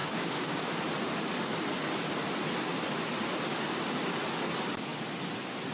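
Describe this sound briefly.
Steady rush of a waterfall pouring into a rocky gorge, a dense even noise of falling water.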